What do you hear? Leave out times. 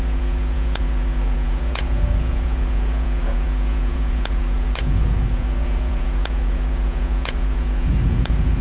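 Computer mouse clicking now and then, about half a dozen sharp single clicks at uneven intervals, over a steady low electrical hum.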